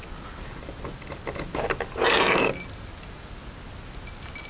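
Homemade wind chime of small scrap-metal pieces tinkling as it is lifted and handled, bright high clinks that build near the end. Before it, a few small clicks and a brief loud rustle halfway through, the loudest moment.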